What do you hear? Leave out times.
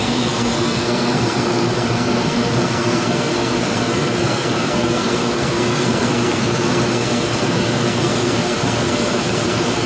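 Steady whoosh of a fan with a faint low hum, unchanging throughout.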